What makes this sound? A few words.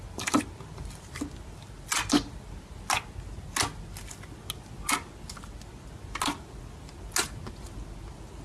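slime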